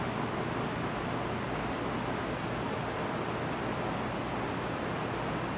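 Steady, even rushing air-handling noise with a low hum underneath, unchanged throughout.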